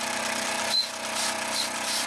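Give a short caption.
Wilesco D20 toy steam engine running fast with an even, rapid chuffing beat, driving a belt-driven model workshop line shaft.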